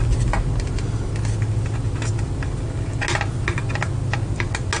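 Light, irregular clicks and taps of hard plastic figure parts being handled and fitted together, over a steady low hum.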